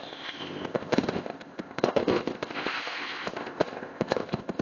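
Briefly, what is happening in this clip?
Dominator 'Fast and Furious' 1.4G consumer firework cake firing a rapid, continuous barrage of launch thumps and bursting cracks, with falling whistles heard several times.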